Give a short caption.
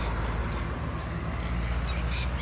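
Steady low engine hum and road traffic noise from nearby motor vehicles.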